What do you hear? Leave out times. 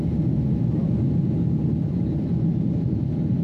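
Steady cabin noise of a jet airliner in flight: a loud, low rush of engines and airflow.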